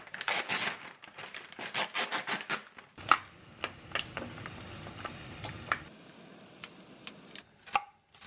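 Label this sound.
knife chopping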